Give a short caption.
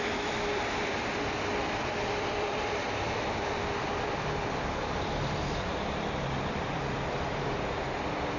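Amtrak HHP-8 electric locomotive hauling Amfleet passenger coaches past, a steady rumble of wheels on rail.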